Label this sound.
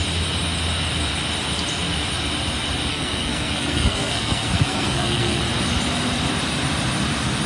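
vehicle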